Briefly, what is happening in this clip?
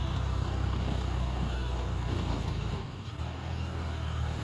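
Diesel engine of a farm tractor with a front loader running under load as it pushes and lifts brush, the engine note steady with a few brief dips.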